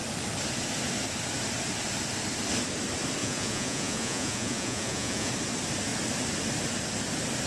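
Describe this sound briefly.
Water pouring over a low stone overflow weir of a lake, a steady loud rushing.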